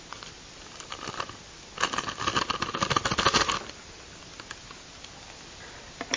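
Crinkling and scratching of a paper butter wrapper being peeled off a stick of soft butter, a dense burst lasting about two seconds. Near the end, a few sharp clicks as the metal lid of a glass jar is handled.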